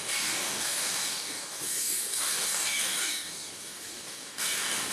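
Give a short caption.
Freight car wheels banging over a railroad diamond crossing as a long train rolls through.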